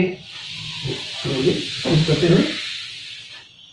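A long, hissing breath out, about three seconds, while the body folds forward from kneeling into hare pose (shashankasana). A faint voice speaks a few times at the same time.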